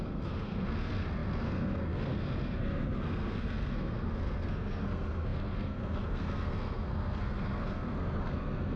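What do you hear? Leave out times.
Steady low wind rumble on the microphone of a camera riding along on a bicycle, mixed with tyre and road noise, unchanging throughout.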